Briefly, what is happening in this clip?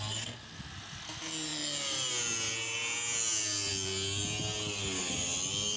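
A motor running with a steady low hum.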